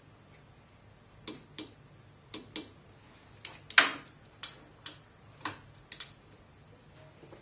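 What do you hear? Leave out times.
Torque wrench clicking as cylinder head bolts are tightened: a dozen or so short, sharp metallic clicks at uneven spacing.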